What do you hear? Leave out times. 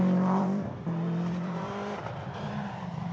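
Toyota Celica GT-4 ST165 Group A rally car's turbocharged 2.0-litre four-cylinder engine revving hard as the car accelerates past. The pitch rises, drops at each gear change and climbs again.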